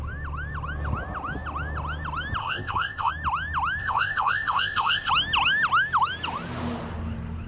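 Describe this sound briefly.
Fire truck siren responding to a call: a long wail falling slowly in pitch.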